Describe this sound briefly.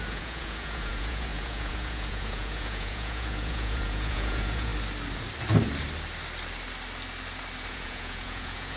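Heavy rain pouring steadily onto pavement and puddles, with the diesel engine of a compact wheel loader running underneath.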